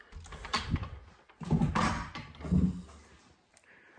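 An old wooden interior door being pushed open by hand, with a few knocks and handling noises, the loudest about two seconds in.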